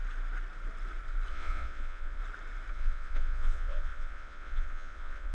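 Fast river water rushing past an inflatable raft, a steady hiss with a heavy low rumble from wind on the microphone.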